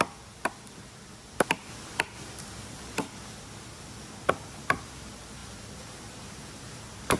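Wood being cut with a blade: about nine sharp, irregular chopping knocks into a branch, some coming in quick pairs.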